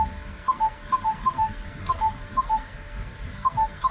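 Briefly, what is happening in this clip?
Mobile phone alerting to an incoming SMS, the payment confirmation: faint, short two-note beeps, each a higher note falling to a slightly lower one, repeated at irregular intervals.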